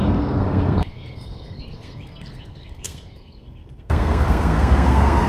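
Outdoor sound in short clips cut together: a low rumble, then a quieter stretch of faint bird chirps for about three seconds, then the low rumble again, louder.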